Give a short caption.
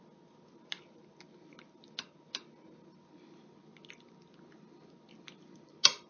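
A spoon dishing saucy chicken out of a slow cooker onto a bowl of rice: scattered light clicks and taps of the spoon against the crock and the bowl, with soft wet squishes of the food.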